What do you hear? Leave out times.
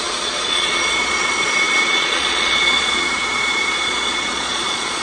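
DeWalt electric air blower running at full speed on its final test after a new fan blade was fitted: a steady high whine over a rush of air.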